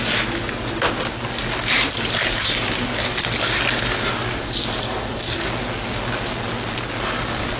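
Hands tearing and shredding the meat of a rotisserie chicken: scattered soft, wet squishing and tearing sounds, with one sharp click about a second in, over a low steady hum.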